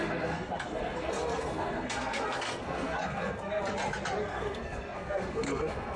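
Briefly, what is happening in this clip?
Busy dining-room hubbub of many voices talking at once, with cutlery and dishes clinking several times.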